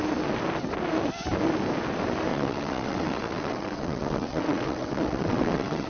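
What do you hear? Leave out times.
Hubsan quadcopter's motors and propellers whining steadily, heard through the 808 keychain camera mounted on the drone, the pitch wavering a little as the throttle changes. Wind rushes over the microphone.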